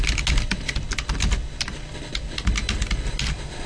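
Typing on a computer keyboard: a quick run of key clicks, then a few spaced clicks.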